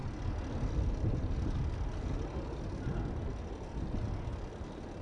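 Rumbling road and wind noise from riding a fixed-gear bicycle over brick paving, a steady low, irregular rush with no distinct events.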